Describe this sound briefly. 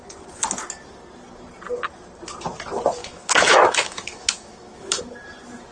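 Kittens at play: scattered light clicks and taps at irregular intervals.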